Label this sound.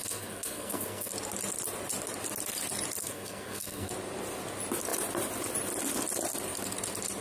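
slate pencils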